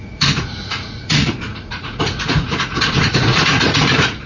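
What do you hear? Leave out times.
Arcade stick with a Crown 303 joystick being played: clicking from its push-buttons and lever.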